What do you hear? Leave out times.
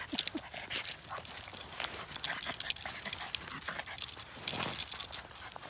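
Two small dogs play-wrestling on wood chips: paws scuffling and crunching through the chips in short scattered rustles.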